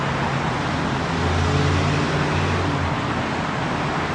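Steady roar of freeway traffic, with one vehicle's engine hum coming up louder through the middle.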